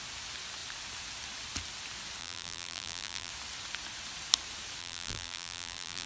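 Hail shower: a steady hiss of small hailstones falling on grass, dotted with scattered sharp ticks and a few louder clicks, the sharpest about four seconds in.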